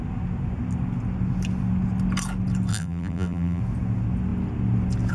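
Tortilla chips being bitten and chewed close to the microphone, a cluster of sharp crunches around the middle, over a steady low hum.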